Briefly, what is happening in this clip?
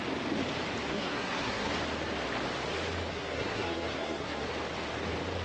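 A 4WD fording a river: water rushing and splashing off the front of the vehicle, with the engine's steady low drone underneath.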